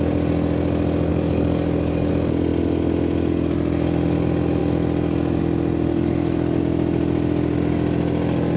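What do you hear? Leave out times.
Kubota KX41-3V mini excavator's diesel engine running under load.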